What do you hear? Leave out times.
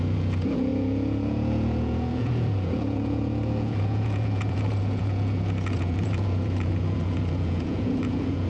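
CFMoTo 450 MT parallel-twin engine running steadily under way.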